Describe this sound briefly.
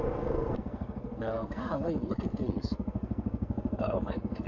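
Yamaha 700 ATV's single-cylinder engine running under way along a dirt trail.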